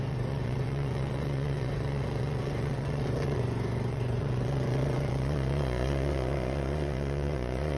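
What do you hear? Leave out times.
Polaris Sportsman 570 ATV's single-cylinder engine running while riding.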